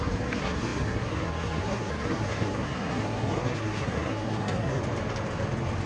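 Tractor diesel engine running steadily under load, heard from inside the cab while pulling a three-row ridger to hill up potato rows.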